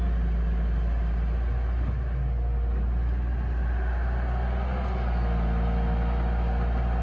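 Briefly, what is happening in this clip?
Heavy work-vehicle engine running steadily with a deep, continuous rumble that changes little.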